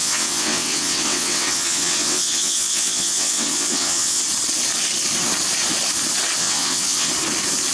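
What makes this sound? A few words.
fire hose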